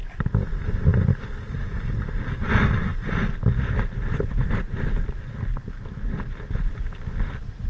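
Wind buffeting a camera microphone in uneven gusts, with scattered rustles and clicks.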